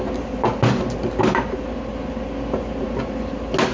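Wooden boards being slid down into a welded steel box pocket, knocking against the steel and each other: five short sharp knocks, four in the first second and a half and one near the end.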